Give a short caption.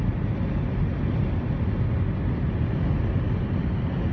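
Steady road and engine noise heard from inside a car's cabin while it cruises along the highway: an even low rumble of tyres and engine.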